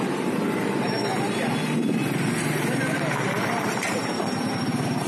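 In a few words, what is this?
rail car engine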